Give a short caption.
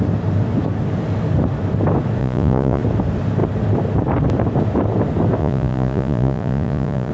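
Strong wind buffeting the microphone on the open deck of a small ship in rough, choppy sea, with waves rushing along the hull and a low steady hum beneath.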